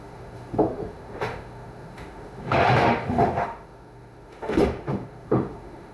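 Wooden knocks and clunks as the hinged wooden top of a lathe bench is handled, about seven in all, the loudest a short clatter about three seconds in.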